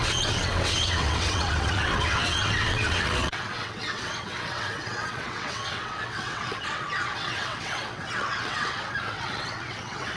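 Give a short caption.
A large flock of amazon parrots, yellow-crowned and mealy amazons, squawking and chattering in a dense, continuous chorus at a clay lick.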